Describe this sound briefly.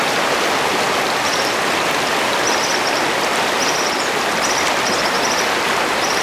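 Shallow river rushing over rocks in rapids, a steady wash of water close to the microphone.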